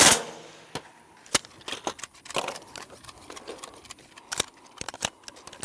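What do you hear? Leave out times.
Suppressed full-auto AR-22 (CMMG .22 LR conversion upper with a KG Made Swarm titanium suppressor) firing short bursts.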